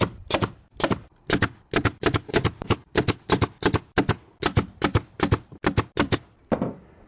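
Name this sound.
staple gun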